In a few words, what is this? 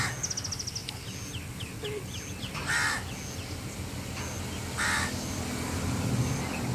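bird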